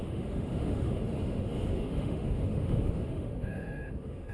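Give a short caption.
Paragliding variometer beeping in spells of short pips, the pitch stepping higher within the later spells: the climb tone that signals the glider rising in lift. Under it, steady wind rushes over the microphone in flight.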